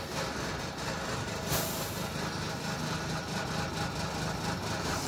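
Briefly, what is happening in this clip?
Heavily loaded multi-axle lorry's diesel engine running steadily at low speed as the truck crawls round a hairpin bend.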